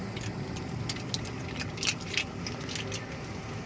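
Wheel-hub roller bearing being packed with grease by hand: irregular soft squelches of grease pressed through the cage and light clicks of the metal rollers, over a low steady hum.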